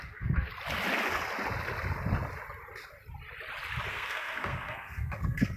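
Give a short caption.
Small waves lapping and washing up on a sandy shore, a steady wash of water.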